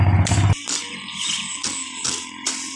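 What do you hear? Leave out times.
Small hand hoe striking and scraping soil: a string of irregular sharp chops and clicks as earth is pulled up around the base of an eggplant seedling.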